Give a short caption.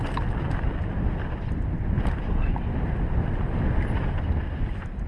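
Wind rushing over a helmet-mounted action camera's microphone and the tyres of a Sunn Charger S1 mountain bike rumbling on a dirt trail during a fast downhill run, with scattered sharp knocks and rattles from the bike over bumps.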